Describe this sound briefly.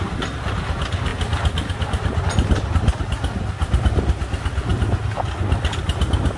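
Công nông farm truck's single-cylinder diesel engine chugging steadily as the loaded truck drives ahead on a dirt track.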